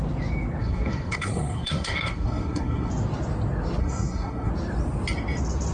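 Metal forks clinking and scraping against a plate and a glass bowl during a meal, a few sharp clinks with a brief ring, the loudest about one and a half seconds in and another near the end. Faint birds chirping in the background.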